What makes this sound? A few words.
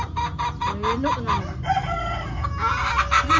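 chicken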